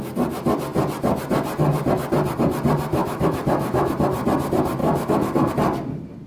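Rapid back-and-forth rubbing by hand on the painted steel body panel of a 1966 VW bus, scrubbing through layers of old paint to expose the original finish. The strokes are quick and even and stop about six seconds in.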